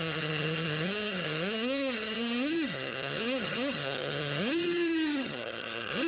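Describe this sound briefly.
Onboard sound of an HPI Trophy Buggy's 3.5 cc nitro engine at high revs.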